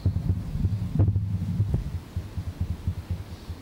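Microphone handling noise: irregular low thumps and rumbling, loudest about a second in and fading toward the end.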